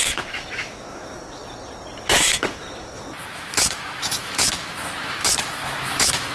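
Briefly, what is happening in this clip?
Tokyo Marui MTR-16 gas blowback airsoft rifle firing single shots, each a sharp pop with the bolt cycling.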